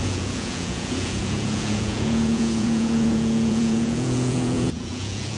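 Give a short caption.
Sea-Doo FishPro personal watercraft's engine running under way, with wind and water rushing past.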